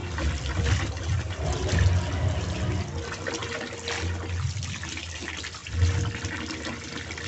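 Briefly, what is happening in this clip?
Tap water pouring steadily into a large plastic tub, with irregular splashing and sloshing as laundry is rinsed and wrung by hand in a basin of water.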